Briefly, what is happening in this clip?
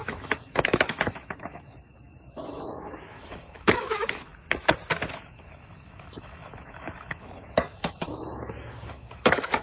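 Skateboard on a concrete quarterpipe: stretches of the wheels rolling over the concrete, broken by several clusters of sharp clacks and slaps as the board strikes the metal coping and the ground during fakie noseblunt attempts, including the board clattering away after a bail.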